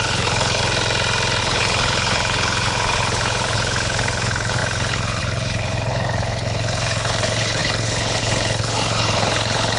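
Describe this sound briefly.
Engine of a walk-behind motor hoe (rotary tiller) running steadily while its tines till the soil.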